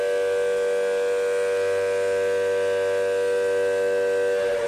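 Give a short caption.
Factory siren sounding a steady, chord-like tone.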